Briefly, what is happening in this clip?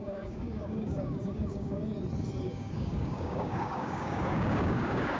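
A Northrop F-5 fighter jet's twin turbojets rushing past in a low fly-by.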